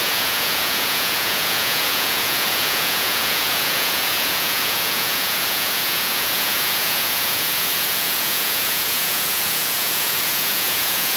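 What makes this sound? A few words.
static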